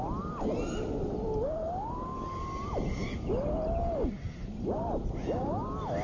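The four brushless motors (Axis Flying Black Bird V3, 1975 kV) of a 5-inch FPV quadcopter whining as they spin, the pitch climbing and falling with the throttle over a steady rush of air noise. There is a long climb to a high, held tone about one and a half to two and a half seconds in. Near the end the whine drops almost away as the throttle is cut, then punches quickly back up.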